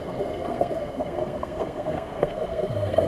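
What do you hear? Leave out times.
Scuba diver breathing through a regulator underwater.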